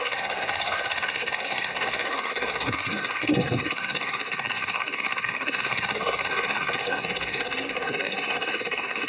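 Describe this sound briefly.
VST power tiller's single-cylinder diesel engine running steadily under load as the tiller ploughs wet paddy mud, with a fast even chugging.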